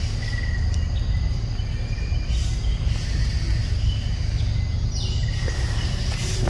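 Outdoor ambience: insects droning steadily at a high pitch over a steady low rumble, with a couple of brief, faint high chirps.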